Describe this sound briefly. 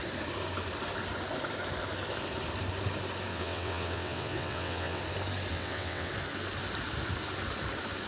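A small stream running steadily, its water splashing over a low rock step, with a few faint knocks now and then.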